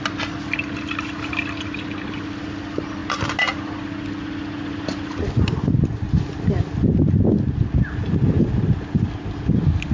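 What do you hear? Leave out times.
Outdoor ambience: a steady low hum with small birds chirping and occasional light clicks.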